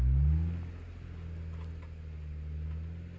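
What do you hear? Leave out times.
Jeep Wrangler engine crawling over a rocky trail in four-low, first gear.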